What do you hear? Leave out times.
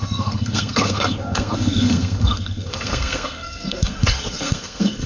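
A pickaxe and a shovel striking and scraping into stony soil.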